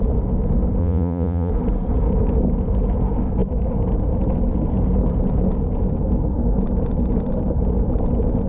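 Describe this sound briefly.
Loud, steady rush of wind on an action camera's microphone, with tyre noise from 700x40C Maxxis Rambler tubeless gravel tyres running fast on a rough gravel road during a downhill.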